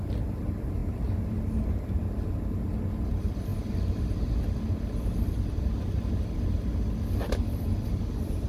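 Steady low rumble and hum of a ship's machinery heard on deck, with two light ticks about seven and a half and eight and a half seconds in.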